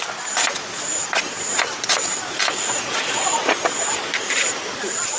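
Kitchen knife chopping vegetables on a plastic cutting board: about a dozen sharp, uneven taps. A high chirp repeats in the background about every two-thirds of a second.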